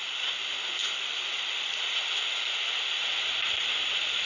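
Magenta Bat4 heterodyne bat detector giving a steady hiss, with a short click about a second in and a quick pair of clicks near the end. The clicks are a speckled bush cricket's brief chirps, too high-pitched to hear unaided, brought down into hearing range by the detector.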